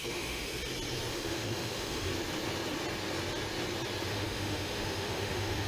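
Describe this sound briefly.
Angle grinder with a cut-off wheel cutting notches into steel channel, a loud steady grinding hiss.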